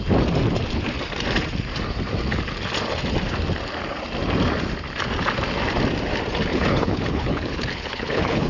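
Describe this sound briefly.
Mountain bike rolling fast down a dirt trail covered in dry leaves: a steady rush of tyre noise with frequent small knocks and rattles from the bike over the bumps, under heavy wind noise on the microphone.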